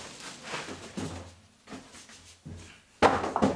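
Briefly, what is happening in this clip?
Corrugated cardboard box being lifted off its contents: cardboard scraping and rustling against foam packing and plastic wrap.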